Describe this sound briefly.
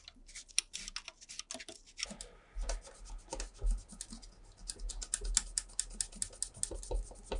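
Cotton swab scrubbing and small metal parts clicking and scraping as the mechanism of a 1975 Philips tape recorder is cleaned and handled.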